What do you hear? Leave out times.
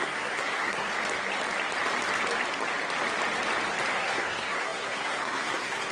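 Audience applauding in a concert hall.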